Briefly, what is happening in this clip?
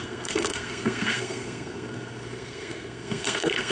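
Leather bag panels being handled and a stitching needle put down on a cutting mat.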